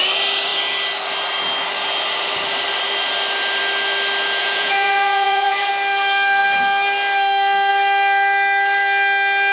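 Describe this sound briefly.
DeWalt router fitted with a 1.5 mm slot cutter, starting up and running at a steady high whine while cutting the groove for T-trim into the edge of a gloss-faced plywood cupboard door.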